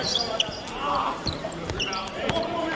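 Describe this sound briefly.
Basketball bouncing on a hardwood court, a few separate knocks, with short squeaks and faint voices in the background of an echoing arena.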